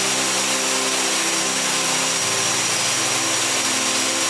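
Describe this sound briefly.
Steady rush of a small waterfall pouring into a pool.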